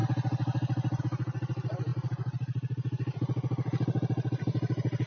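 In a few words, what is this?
motorcycle exhaust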